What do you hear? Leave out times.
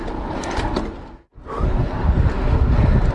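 A mountain bike rolling fast on asphalt: wind buffeting the microphone over tyre hum and light rattling of the bike.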